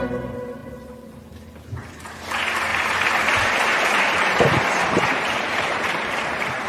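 An orchestra's last chord dies away, and about two and a half seconds later an audience starts applauding, a steady clapping that carries on.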